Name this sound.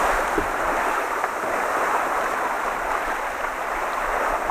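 boat wake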